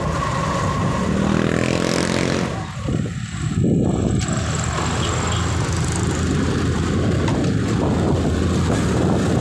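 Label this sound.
motorcycle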